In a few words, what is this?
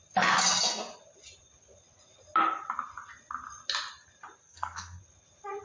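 pouring juice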